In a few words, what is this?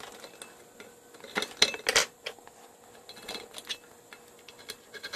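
metal parts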